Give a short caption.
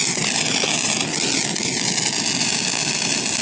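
Two hand-held phool chidiya sparkler sticks burning, a steady hissing sizzle with dense fine crackling from the sparks, growing a little louder as they burn.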